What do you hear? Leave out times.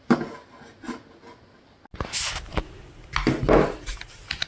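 Handling noises.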